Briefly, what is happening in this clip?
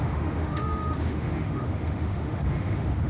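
Transit bus in motion, heard from on board: a steady low rumble of engine and road noise, with a faint high whine that comes and goes briefly.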